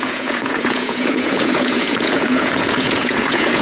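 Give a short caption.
Mountain bike descending a dirt singletrack at speed: knobby tyres rolling over dirt, roots and rocks, with the bike rattling and clicking over the bumps.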